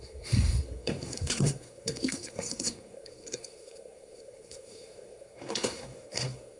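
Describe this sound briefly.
Hands handling the parts of an opened Samsung Galaxy S3 smartphone: faint small clicks and scrapes of plastic and metal as connectors and parts are pressed into place.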